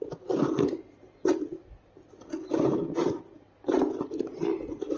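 Rustling and scraping as a shoelace is drawn out through the eyelets of a leather brogue and the shoe is handled, in several short bursts with brief pauses between.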